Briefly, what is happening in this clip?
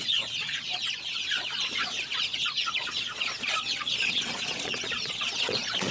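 Backyard chickens clucking over a dense, steady chorus of high-pitched chirping.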